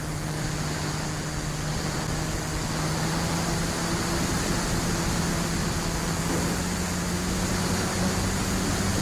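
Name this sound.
RC airplane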